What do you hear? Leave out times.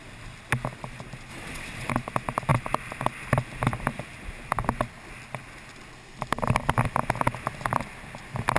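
Water rushing and spraying off a towed board skimming across a lake, in irregular surges with sharp slaps as the board hits small chop.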